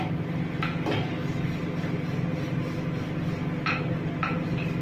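Scattered light clinks and taps of steel plates and utensils being handled on a kitchen counter, about six in all, over a steady low hum.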